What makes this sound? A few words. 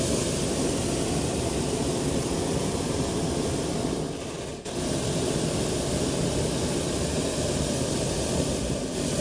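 balloon burner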